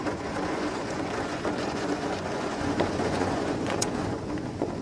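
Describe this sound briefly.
Steady rush of hurricane rain and wind.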